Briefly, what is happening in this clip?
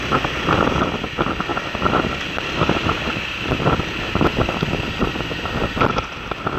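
Riding noise from a camera mounted on a moving scooter: wind rushing and buffeting against the microphone, with the rumble of the ride beneath.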